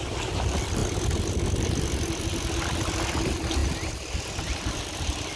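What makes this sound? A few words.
wind noise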